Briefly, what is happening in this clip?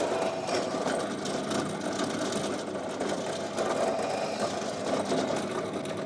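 Benchtop drill press running steadily as it drills a hole through thin steel can metal for a pop-pop engine's copper pipe.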